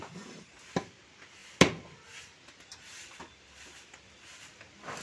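A few sharp knocks of a cleaver chopping fish on a wooden block, the loudest just under two seconds in, over faint market background.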